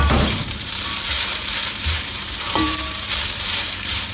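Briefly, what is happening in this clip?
Oiled boiled spaghetti sizzling in a hot wok as it is stirred and tossed, with a steady frying hiss.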